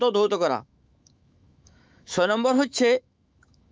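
A man speaking in a lecture: two short phrases with pauses of about a second and a half between them.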